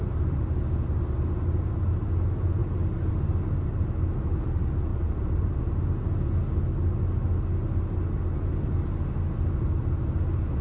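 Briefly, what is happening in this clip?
Car driving at highway speed: a steady low rumble of tyres and road noise, with no change in pace.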